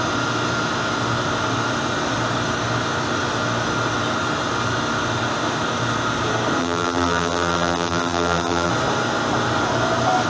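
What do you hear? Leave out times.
Steady drone of drilling rig machinery heard inside the driller's control cabin, with a low hum.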